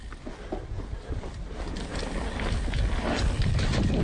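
Alloy Santa Cruz Bronson V3 mountain bike rolling over a bumpy dirt-and-grass trail: steady tyre rumble with a run of short rattling clicks from the bike, louder near the end.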